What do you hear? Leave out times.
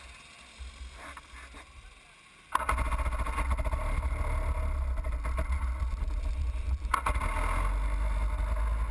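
Racing kart's two-stroke engine, heard close from the kart itself.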